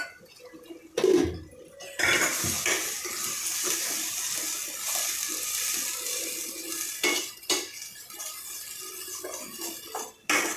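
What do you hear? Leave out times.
Utensils clinking and knocking against a stainless steel cooking pan.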